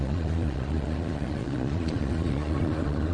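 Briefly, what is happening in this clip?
Boat engine running steadily while under way, an even low drone.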